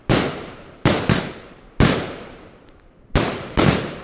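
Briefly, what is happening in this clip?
A 100-shot consumer firework cake firing shot after shot.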